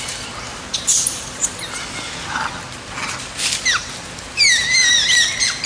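An infant macaque squealing: a quick run of loud, high, wavering calls about two-thirds of the way in, each sliding down in pitch.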